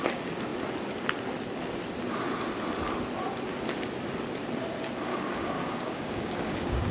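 Steady outdoor hiss with scattered small clicks and a few faint short tones, with a brief low rumble on the microphone just before the end.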